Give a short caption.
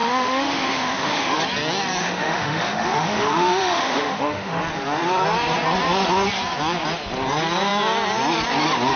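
Several large-scale RC off-road buggies' small two-stroke petrol engines racing at once, each one's pitch constantly rising and falling as the drivers rev and back off through the corners and jumps.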